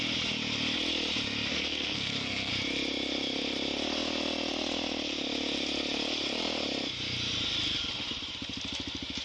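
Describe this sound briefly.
Motorcycle engine running under way, its pitch rising and falling with the throttle.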